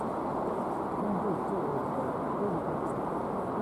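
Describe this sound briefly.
Voices talking almost without pause over the low, steady running noise of an ES1P Lastochka-Premium electric train pulling slowly into the platform.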